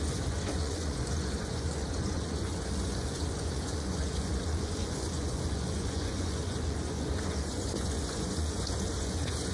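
Steady outdoor background noise, a low rumble under a faint hiss, with one short footstep thump about seven and a half seconds in.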